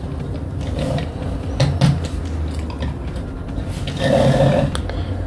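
Plastic toy-figure handling: a few light clicks and taps about one and a half seconds in as a clear plastic sword and axe are fitted into the action figure's hands and the figure is stood on a table. A short low hum sounds a little past the two-thirds mark.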